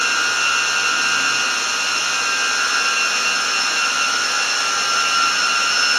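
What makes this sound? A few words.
drone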